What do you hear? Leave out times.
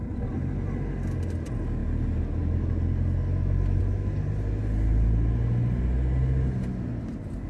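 Road noise inside a moving car's cabin.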